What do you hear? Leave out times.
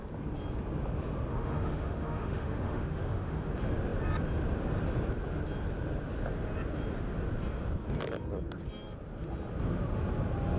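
Steady rush of wind over the camera microphone as the hang glider flies, with two brief dips.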